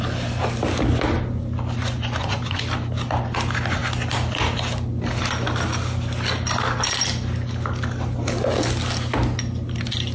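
Small plastic GoPro mounts, clips and batteries handled in and out of a zippered carry case: scattered light clicks, knocks and rustles, with a sharper knock about a second in and another near the end. A steady low hum runs underneath.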